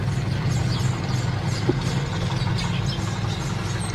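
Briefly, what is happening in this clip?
Small birds chirping in quick series of short high notes, over a steady low background hum.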